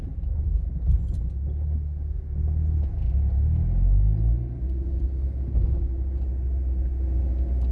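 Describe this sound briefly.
A car's engine and tyre noise heard from inside the cabin while driving, a steady low rumble.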